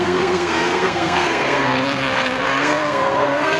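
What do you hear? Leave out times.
Engines of single-seat autocross buggies racing on a dirt track, loud throughout, the engine note rising and falling over and over as they accelerate and back off.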